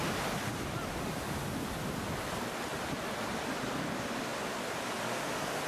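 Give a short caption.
Steady rush of ocean surf breaking on a sandy beach.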